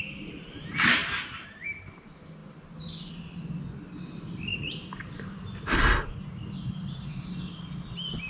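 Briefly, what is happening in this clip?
Woodland birds singing faintly, with short phrases and chirps. A low steady hum runs underneath, and three brief noises break in.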